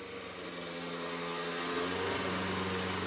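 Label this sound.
moped engine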